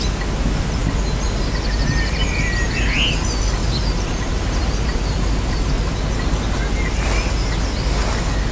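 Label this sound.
bird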